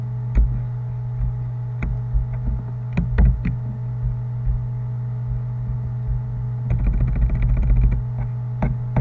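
Scattered clicks of a computer mouse and keyboard: a few single clicks, then a quick run of clicks a little past the middle, over a steady low electrical hum.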